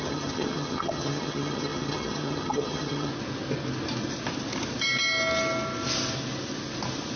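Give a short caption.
A shrimp omelette sizzling as it fries in oil in a non-stick pan, over a steady low hum, with a few sharp clicks of a spatula against the pan.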